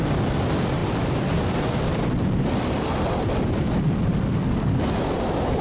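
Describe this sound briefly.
Airflow of a hang glider in flight buffeting the microphone of a camera mounted on the wing: a loud, steady rush of wind noise, heaviest in the low end.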